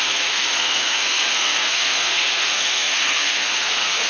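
Steady rain falling on a street, an even hiss with no let-up.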